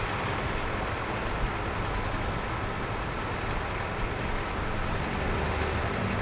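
Steady low rumble of motor traffic and engine noise, without distinct events.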